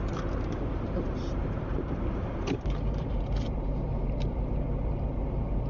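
Car engine running, heard from inside the cabin as a steady low rumble. A sharp click comes a little before halfway, followed by a steady low hum.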